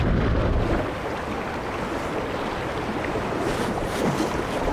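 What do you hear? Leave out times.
Wind buffeting the microphone over the rushing, splashing bow wave of a small sailboat under way.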